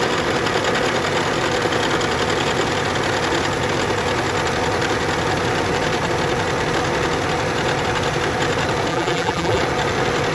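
Bridgeport vertical mill cutting aluminum with a 3/4-inch carbide end mill in a conventional-milling pass: a steady mix of cutting noise and spindle drive, with a faint even hum.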